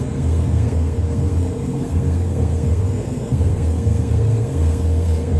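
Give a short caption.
Hand wet sanding on a 1974 Chevy C10's hood, heard as an uneven low rumble of strokes that comes and goes, over a steady hum.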